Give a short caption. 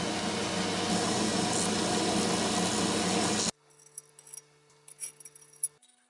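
Workshop sounds in cut-together pieces: a power tool running steadily in two long stretches, with a few clicks and light handling noises between them.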